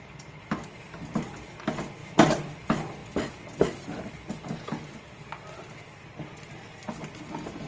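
A wooden spoon stirring thick mashed cassava purée in a metal pot, knocking and scraping irregularly against the pot, with one louder knock about two and a half seconds in.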